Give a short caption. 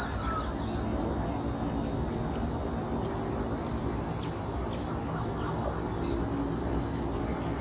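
A steady, high-pitched insect chorus, droning without a break.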